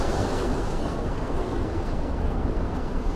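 Steady wind buffeting the microphone over the wash of choppy river water, heaviest in the low end, with no clear engine note.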